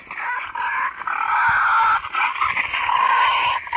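Wild boar squealing in a run of long, high calls broken by short gaps: a pig feeding call that draws other boars to food.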